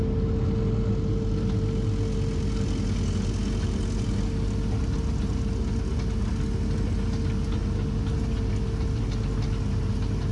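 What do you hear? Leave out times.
An engine idling steadily at an even speed, with a steady higher whine above its low running note.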